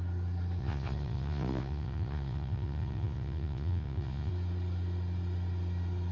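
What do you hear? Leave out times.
Skid-steer loader with a grapple running steadily.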